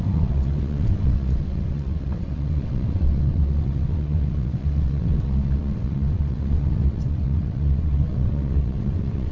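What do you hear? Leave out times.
Steady low rumble of a moving car heard from inside the cabin: engine and tyre noise on a wet road.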